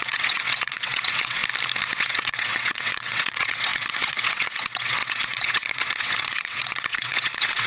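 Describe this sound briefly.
Car driving through heavy rain on wet streets, heard from a camera housing on the hood: a steady rushing of wind, rain and tyres on wet road, with a low engine hum underneath.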